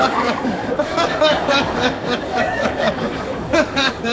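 A person's wordless voice chuckling and snickering in short, repeated bursts.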